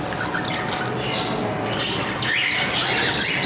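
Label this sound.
budgerigar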